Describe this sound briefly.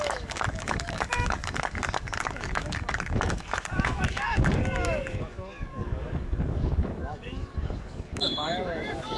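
Rapid hand clapping with shouting voices at an outdoor football match.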